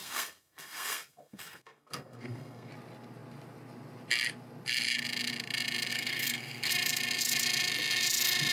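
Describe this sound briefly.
Vertical band saw cutting a sheet of 5052 aluminum. After a few clicks the saw runs steadily.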